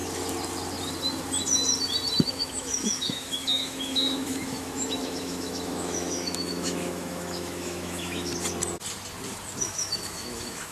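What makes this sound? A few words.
birds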